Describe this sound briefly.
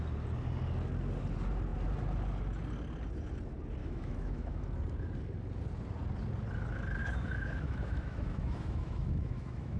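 A motorcycle engine runs under way, with wind buffeting the microphone.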